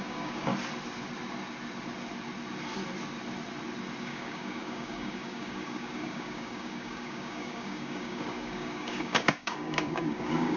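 Cassette tape playing through a silent stretch between songs: a steady hiss with a low hum, and a quick cluster of sharp clicks about nine seconds in.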